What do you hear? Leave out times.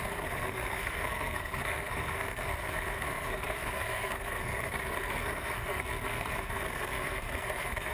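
Motorcycle engine running steadily at highway cruising speed, mixed with constant wind rush, heard from the rider's seat.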